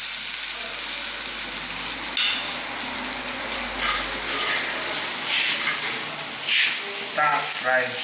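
Hot stir-fried spaghetti sizzling in a stainless steel pan as metal tongs lift it out and scrape and clink against the pan. There is one sharp metal clink about two seconds in.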